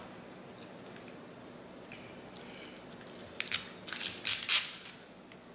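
Crunching bites into a crispy deep-fried chicken wing: a short click at the start, then a quick irregular cluster of loud crackly crunches from about halfway through.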